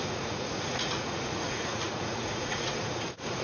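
A spinning wheel running as wool is drafted into yarn: a steady soft hiss with a few faint clicks about a second apart.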